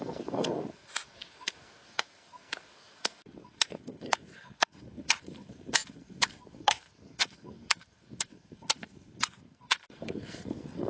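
Wooden pestle pounding lemongrass and chilli in a wooden mortar: a steady run of sharp wooden knocks, about two to three a second. Louder rushing noise at the start and again near the end.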